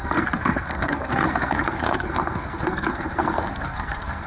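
A pony's hoofbeats as it trots pulling a two-wheeled cart, a run of hoof strikes loudest in the middle.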